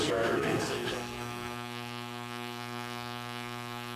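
A voice that trails off in the first second, leaving a faint, steady electrical mains hum on the courtroom audio feed.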